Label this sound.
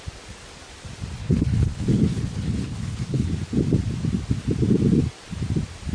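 wind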